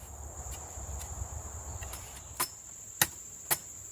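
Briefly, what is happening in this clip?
Axe strikes on a sapling pole held against a log chopping block.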